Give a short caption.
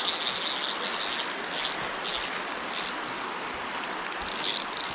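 Steady rush of flowing river water.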